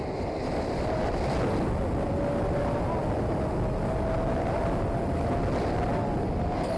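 Loud wind rushing over an action camera's microphone during a fast swing through a canyon on a harness, with a long steady tone over it from about one and a half to six and a half seconds in.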